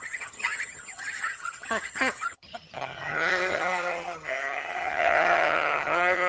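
Short, high chirping calls from a group of Egyptian geese. About two and a half seconds in, they give way abruptly to a flock of sheep bleating, many overlapping voices, loudest near the end.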